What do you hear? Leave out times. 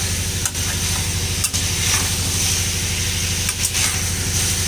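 Marinated chicken frying and sizzling in oil with onions, capsicum and tomato.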